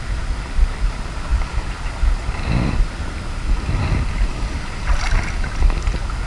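Wind buffeting the microphone as a steady low rumble, with a few soft splashes of river water around the middle.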